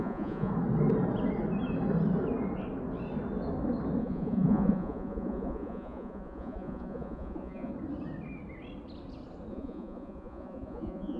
cologne, stadtgarten, parkbank weg süd
stereofeldaufnahmen im juni 2008 mittags
parkatmo und fliegerüberflug
project: klang raum garten/ sound in public spaces - in & outdoor nearfield recordings